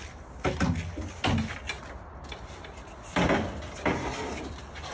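Metal scaffold parts knocking and clanking as a scaffold deck board is handled against the frame: several sharp knocks, the loudest about three and a half seconds in.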